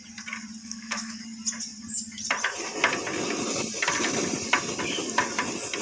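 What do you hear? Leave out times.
Eggs being put into a large aluminium pot of water, knocking and clinking against the pot and each other in scattered clicks.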